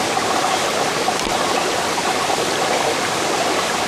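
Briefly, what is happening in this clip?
Steady rush of a creek flowing over rocks, with no voices.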